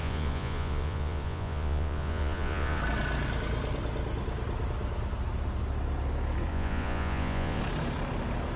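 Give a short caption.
Vintage tractors driving past one after another, the low engine chug steady throughout and swelling each time a tractor passes close, several pass-bys in all.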